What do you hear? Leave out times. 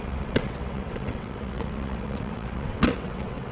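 A few light, sharp taps or clicks, three of them clear, the last the loudest, over a low steady background hum: a product box being handled.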